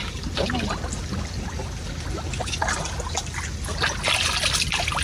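Water trickling and dripping into a canal, with scattered small clicks and rustles.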